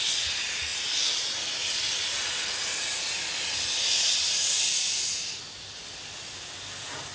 Sound effects > Other mechanisms, engines, machines
Steamtrain start and roll past from station
Umgeni Steam Railway steam loco pulling out of Kloof station in Durban South Africa. Whistle then shunt past and roll on. Can be used in full or lots of different sounds.